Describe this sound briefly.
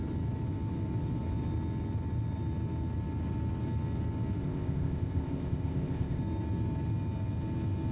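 Boeing 737-800's CFM56-7B turbofan engines at takeoff thrust, heard in the cabin beside the wing during the takeoff and climb-out. There is a steady low roar with a steady whining tone above it.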